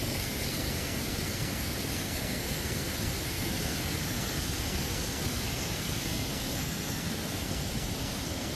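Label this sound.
rushing noise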